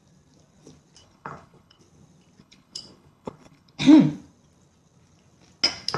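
Scattered light clinks of utensils against dishes while eating, with a short, loud throaty vocal sound about four seconds in and a quick cluster of sharp clicks near the end.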